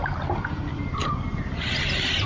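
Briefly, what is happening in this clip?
Spinning reel being cranked to retrieve a lure.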